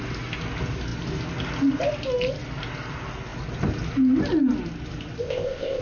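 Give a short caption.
Handheld shower head spraying water over a dog's coat in a bathtub, a steady rushing hiss. Short sounds of a voice come and go over the spray.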